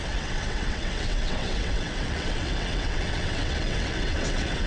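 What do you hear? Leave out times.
Passenger train pulling away from a stop and gathering speed, heard from inside a coach: a rolling rumble that grows steadily louder.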